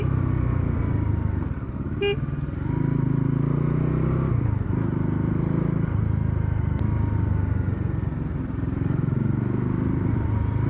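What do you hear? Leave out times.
Bajaj Dominar 400's single-cylinder engine running under way, heard from the rider's seat, its pitch rising and falling with throttle and gear changes.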